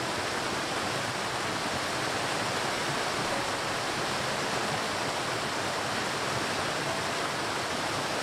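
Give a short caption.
Waterfall: a steady, unbroken rush of falling water, even in level throughout.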